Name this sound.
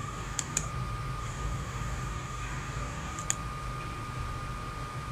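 computer mouse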